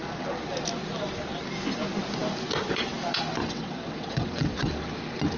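Carving knife and fork clicking against a ceramic platter while the thigh is cut off a roast turkey at the joint: several sharp clicks in the second half.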